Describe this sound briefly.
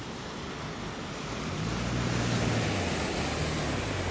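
Nissan Frontier pickup's V6 engine pulling through a deep mud hole, its revs rising and falling, while the tyres churn and throw muddy water.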